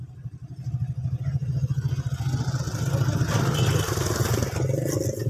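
A motorcycle passing on the road, its engine growing louder to a peak about three and a half seconds in and then easing slightly.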